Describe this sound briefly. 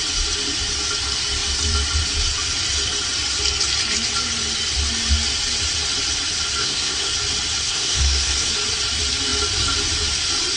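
Water running steadily, an even hiss.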